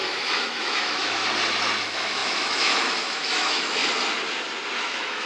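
Airbus A400M Atlas's four turboprop engines and multi-bladed propellers running at display power as it flies past in a banked turn: a steady, loud drone with a low hum that sags slightly in pitch about a second in.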